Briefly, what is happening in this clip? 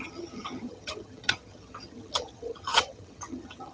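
Close-miked eating sounds: wet, irregular smacks and clicks of mouth chewing rice and fish curry.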